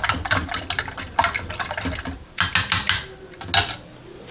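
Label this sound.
spoon whisking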